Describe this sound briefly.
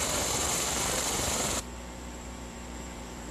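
Laser engraver burning into a powder-coated manifold.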